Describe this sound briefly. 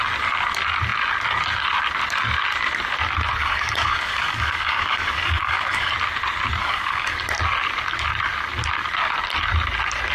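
Steady rain hissing, with many sharp drop ticks close to the microphone and a low rumble underneath.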